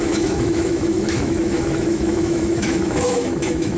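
Forging press running with a steady mechanical hum, with several short sharp knocks of tools on metal, a few of them close together about two and a half seconds in.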